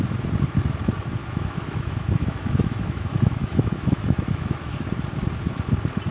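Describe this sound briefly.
Air from a room fan buffeting the microphone: a steady, low, fluttering rush with no pencil strokes standing out.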